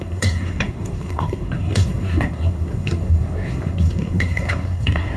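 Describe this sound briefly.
Mukbang eating sounds.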